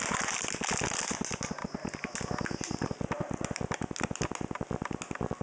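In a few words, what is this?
plastic packaging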